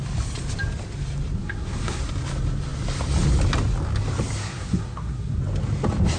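Pickup truck crawling slowly over a rocky trail, heard from inside the cab: a low, steady engine hum with a few scattered knocks as the truck works over the rocks.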